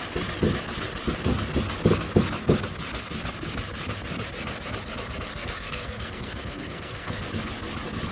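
Chalk being wiped off a blackboard by hand with a small rag: fast, even back-and-forth rubbing strokes of cloth on the board, with a few light knocks.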